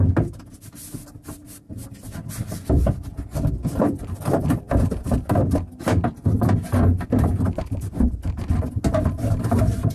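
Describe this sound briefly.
Handheld circular saw cutting a large board along a straightedge guide.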